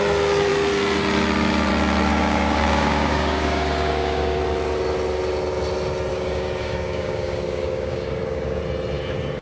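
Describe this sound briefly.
Rotax 582 two-stroke twin engine of a modified Robertson B1-RD ultralight running at power as the plane flies past.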